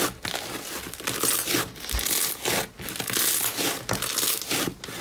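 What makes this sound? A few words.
slime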